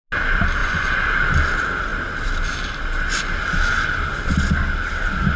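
Steady outdoor background noise, cutting in just after the start, with a few soft low bumps and a brief rustle about three seconds in.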